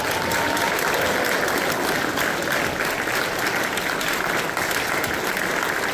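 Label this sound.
applause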